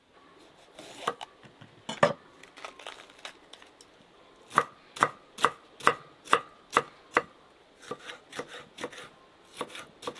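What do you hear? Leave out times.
Chef's knife chopping bell peppers on a wooden cutting board.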